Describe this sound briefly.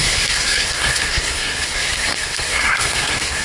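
Wind buffeting the microphone, with the rolling rumble and scattered small rattles of a bicycle riding along a paved path.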